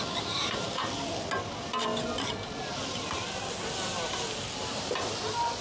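Meat and onions sizzling on a hot cooking plate, a steady frying hiss. Sharp clacks and scrapes of a utensil on the metal come several times, the loudest cluster just after one and a half seconds in, with a brief metallic ring.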